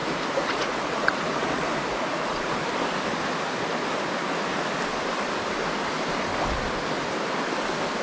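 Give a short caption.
Shallow mountain creek running steadily over rocks, a constant rushing babble of water.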